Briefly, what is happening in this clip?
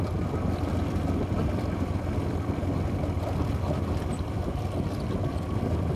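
Small motorcycle engine running steadily at low speed, with a constant low hum and wind noise.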